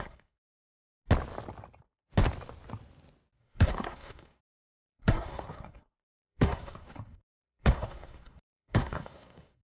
Sound effects > Objects / House appliances
bassy small fate stay night impact jump or land sound 11212025
Custom superhero or anime inspired fate stay night UBW bassy jump or landing sound with rocks and debris splay.
boot, attack, ground, super, superspeed, rock, small, impact, footstep, jump, anime, stones, fate, footsteps, land, boost, bassy, step, staynight, superhero, landing, jumping, power, speedster, speed, stomp, foot, debris, battle